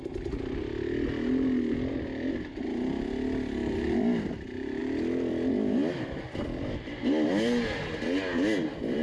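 A 250 hard enduro dirt bike engine working on a steep rock climb, its pitch rising and falling under load, then from about six seconds in blipped in a run of quick short revs.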